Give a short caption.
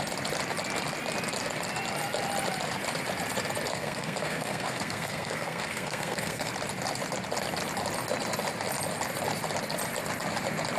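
Hooves of a column of cavalry horses clip-clopping on an asphalt road: many overlapping hoofbeats in a dense, rapid clatter.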